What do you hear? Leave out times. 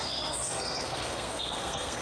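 Small songbirds calling over and over: a dense run of short, high calls throughout, over a steady background hiss.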